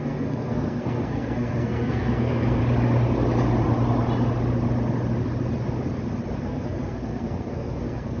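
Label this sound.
machine hum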